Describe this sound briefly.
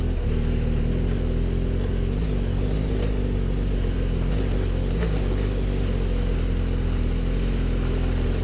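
Twin-cylinder adventure motorcycle engine running steadily while riding, with small changes in pitch as the throttle varies.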